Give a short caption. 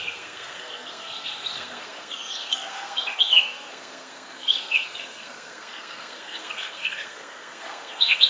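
Bulbuls calling.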